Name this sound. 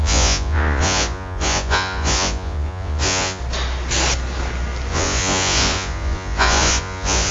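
spray gun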